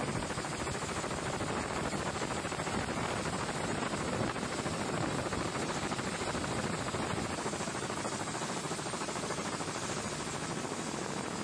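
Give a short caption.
Helicopter running steadily, heard from on board: a fast rotor beat over a rush of wind noise that holds at an even level throughout.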